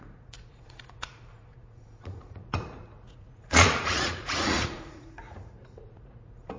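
Cordless driver with a T30 Torx bit running in two short spells about three and a half seconds in, working a screw on a Can-Am primary clutch cover. Before it, a few light clicks as the bit is fitted into the driver.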